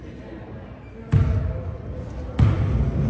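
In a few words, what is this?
basketball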